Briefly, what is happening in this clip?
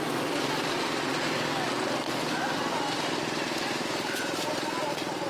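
Outdoor ambience.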